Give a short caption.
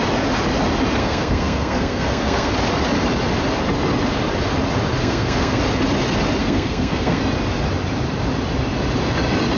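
Freight train rolling past at speed, a steady loud rumble of its cars with wheels clacking over the rail joints.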